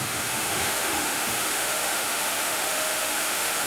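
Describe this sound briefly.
Sawmill band-saw headrig sawing a maple log, a steady loud machine running with a strong hiss.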